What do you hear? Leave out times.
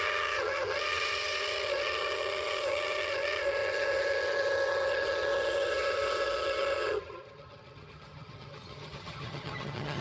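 A Shay geared steam locomotive's chime whistle sounds one long blast of several notes at once, its pitch dipping briefly a few times.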